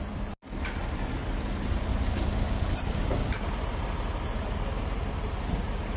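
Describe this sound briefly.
Engine running steadily with a low hum.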